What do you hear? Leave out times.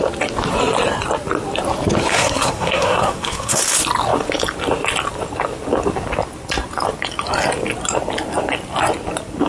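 Close-miked eating of momos (steamed dumplings): irregular bites, wet chewing and mouth clicks, with a few louder bites.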